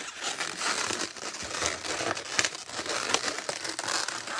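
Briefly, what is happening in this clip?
Latex twisting balloons being handled and twisted into small bubbles.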